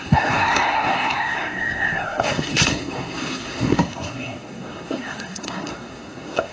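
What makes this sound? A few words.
rooster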